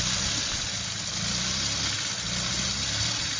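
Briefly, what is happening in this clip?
Honda Z360's 356 cc twin-carburettor straight-twin engine running at a steady idle.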